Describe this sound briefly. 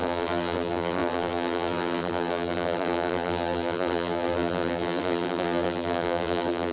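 Turboprop aircraft engines running steadily as planes taxi.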